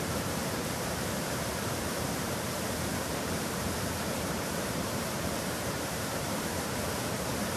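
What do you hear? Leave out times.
Water pouring in a broad sheet over a stone weir into a shallow stream pool: a steady, loud rush of falling water.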